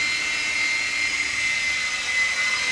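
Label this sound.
RC helicopter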